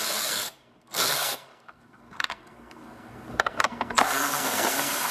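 Cordless electric ratchet with a 10 mm socket running in three bursts, a short one about a second in and a longer one in the second half, backing out the screws that hold a reflector to a plastic bumper fascia, with a few light clicks between runs.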